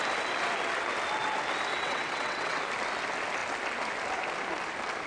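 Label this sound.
applause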